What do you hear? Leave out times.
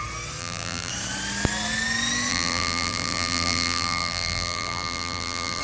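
Radio-controlled model helicopter's motor and rotor spooling up.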